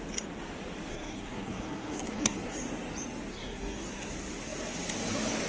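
A few light clicks and taps from a Zippo-style lighter being handled with its lid open, over a faint steady background hiss that swells slightly near the end.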